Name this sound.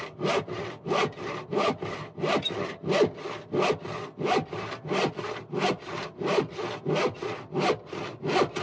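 hand saw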